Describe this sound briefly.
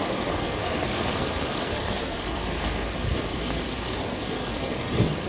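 Rain falling steadily, with a few sharp taps of drops here and there.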